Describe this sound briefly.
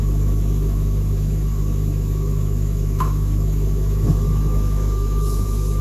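Steady low hum of an indoor machine or appliance.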